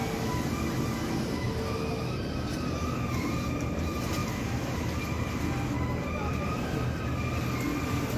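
Industrial sewing machines running in a garment factory: a loud, steady mechanical drone, with short tones coming and going.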